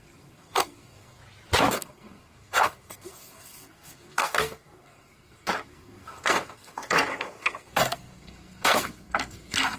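About a dozen sharp knocks of a tool striking bamboo, irregularly spaced, some coming in quick pairs.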